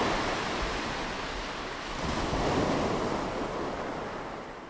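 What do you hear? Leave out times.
Ocean surf breaking on a beach.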